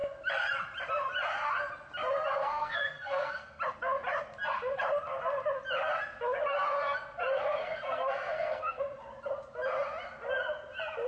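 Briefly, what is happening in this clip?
A pack of young beagle pups baying and yipping together as they run a rabbit's trail, many voices overlapping without a break.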